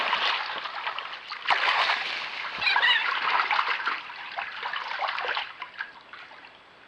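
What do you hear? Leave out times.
Eurasian otters splashing and churning through shallow water as they chase each other, in three bursts.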